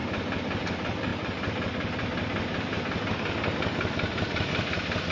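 Balwan 450 tractor's diesel engine idling steadily with an even, fast firing beat.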